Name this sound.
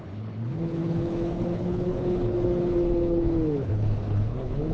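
motor yacht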